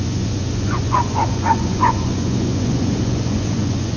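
A run of about five short, high animal calls about a second in, over a steady low hum.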